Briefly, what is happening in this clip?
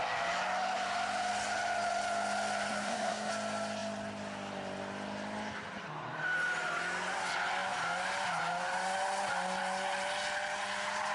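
Nissan S13 hatchback drift cars sliding through corners: the engines rev up and down hard under steady tyre squeal. The sound breaks off and changes abruptly a few times as different passes are cut together.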